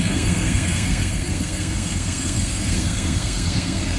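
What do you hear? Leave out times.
Train passing slowly at close range: a steady low rumble of wheels on rail that holds level.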